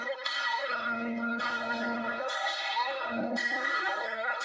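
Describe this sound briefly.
Two bronze church bells, tuned to e² and b¹, swinging and ringing together for noon, their strokes overlapping in an uneven alternation with long ringing tails.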